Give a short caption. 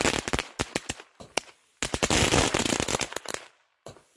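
Small seven-shot crackling mine cake firing.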